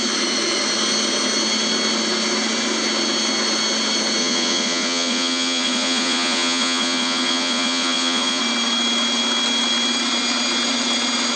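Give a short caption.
Food processor motor running steadily at high speed, a continuous motor whine, blending chopped hazelnuts and almonds as a melted chocolate and milk mixture is poured in.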